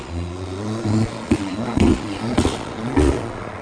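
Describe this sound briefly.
TDI turbodiesel car revving up and down again and again, with sharp exhaust pops and bangs cracking between the revs.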